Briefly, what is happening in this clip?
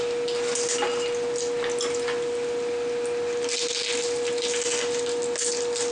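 Popeyes fried chicken being eaten: scattered crunches of the crispy breading and chewing.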